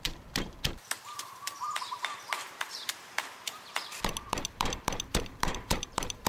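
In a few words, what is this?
knife chopping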